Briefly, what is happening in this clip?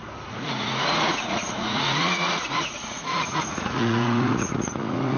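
Rally cars on a snow-covered stage passing one after another, three in turn, with engines revving hard, the pitch climbing and dropping through the gears.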